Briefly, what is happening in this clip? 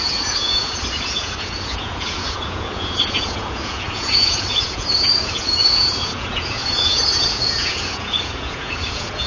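A huge flock of birds calling from trees: a dense, continuous chatter of many short, high calls overlapping one another, swelling and easing in loudness.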